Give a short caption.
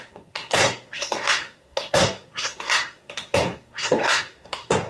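3D-printed Nerf blaster firing foam darts one after another.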